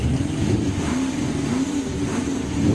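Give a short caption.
Car engine running close by with its pitch rising and falling unevenly.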